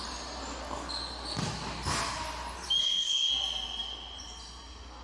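Futsal ball being kicked and bouncing on a hard indoor court, with short high squeaks from players' shoes, echoing in a large hall. About three seconds in comes one long high squeal, the loudest sound, lasting about a second and a half.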